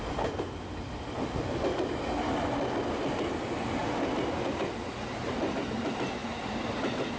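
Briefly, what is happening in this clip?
JR Kyushu 783 series limited-express electric train, the Midori and Huis Ten Bosch sets coupled, passing through the station without stopping. Its wheels rumble steadily and clack now and then over rail joints as the cars run by.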